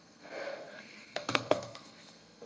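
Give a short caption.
Computer keyboard typing: short runs of keystrokes with pauses between them.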